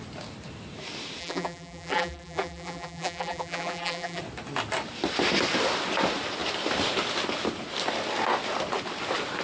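A small cardboard blind box being worked open by hand: scattered taps and clicks of the cardboard, two sharper snaps about one and a half seconds in and near the end, and rustling and crinkling of the packaging from the middle on.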